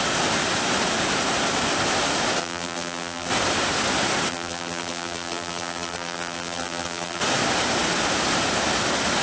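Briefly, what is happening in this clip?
Waterfall pouring over a broad rock slab: a steady, loud rush of falling white water with no let-up.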